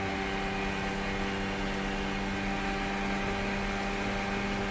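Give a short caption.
Boat engine running at speed with a steady hum.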